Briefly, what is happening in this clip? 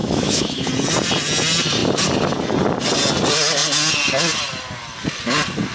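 Yamaha YZ125 two-stroke dirt bike engine revving hard with the pitch rising and falling as the rider works the throttle.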